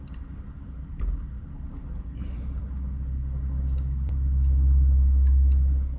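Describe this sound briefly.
Computer mouse clicking.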